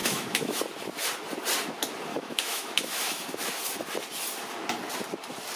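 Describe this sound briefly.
A spatula scraping and tapping on a work table as coloured cream icing is mixed and spread, giving many irregular sharp clicks and scrapes.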